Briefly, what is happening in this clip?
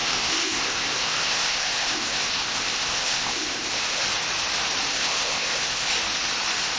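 Foam jet fountains splashing into a pool: a steady hiss of falling aerated water from several jets.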